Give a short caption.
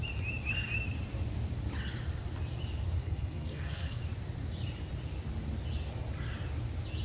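Summer outdoor ambience: a steady high-pitched insect trill, with a few short bird trills and scattered faint chirps over a low background rumble.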